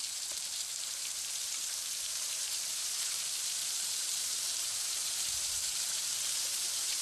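Waterfall's falling water splashing onto wet rocks close by: a steady, bright hiss of spray and splashing that grows a little louder partway through.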